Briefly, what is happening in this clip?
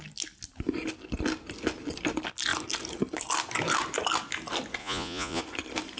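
Close-up chewing of raw gizzard shad, its small bones crunching between the teeth in dense, rapid crunches.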